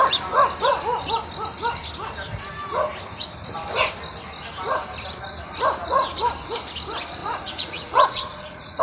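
Many short, squeaky animal calls overlapping irregularly, with thin high chirps above them.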